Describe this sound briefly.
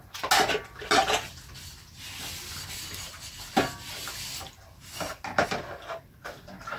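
Dishes washed by hand.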